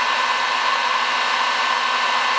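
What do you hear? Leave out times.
Handheld electric heat gun running steadily, its fan blowing an even hiss of air with a faint steady whine.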